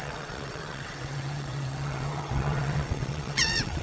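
Steady low hum of vehicle engines or traffic, with low rumble of wind on the microphone. Just before the end comes a short wavering bird call.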